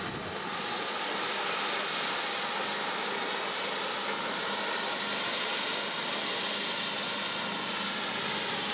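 Heavy paving machinery running steadily, led by a paver laying roller-compacted concrete: a constant, even engine-and-machine noise with no breaks.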